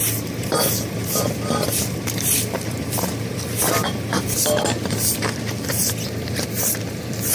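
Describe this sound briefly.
Steel tent-frame poles clinking and clanking against each other and the concrete as they are handled and laid down.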